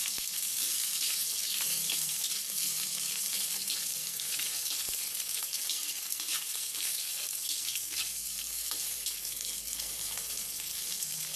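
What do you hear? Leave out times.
Dried white anchovies sizzling in hot oil in a steel wok, with a metal ladle scraping and clicking against the pan as they are stirred.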